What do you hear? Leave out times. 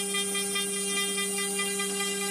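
CNC wood router's spindle running with a steady whine while a 4 mm end mill surfaces the chipboard spoilboard.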